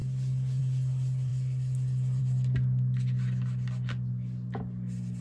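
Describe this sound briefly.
Darker blue ink being rubbed onto paper by hand, a soft scuffing.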